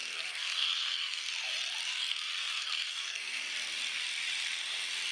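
Electric toothbrush running steadily in the mouth while brushing teeth.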